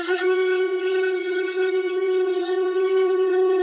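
A Hindu ritual conch (shankh) blown in one long, loud, steady note. The note wavers briefly about a quarter of a second in and then holds.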